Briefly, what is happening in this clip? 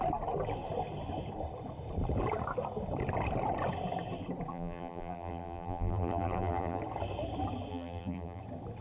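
Scuba diver breathing through a regulator underwater.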